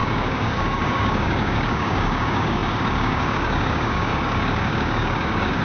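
The Cummins LTA 10-litre straight-six diesel of a 1995 International F2574 mixer truck running steadily, with its backup alarm beeping about once a second as the truck is in reverse; the beeps grow fainter in the second half.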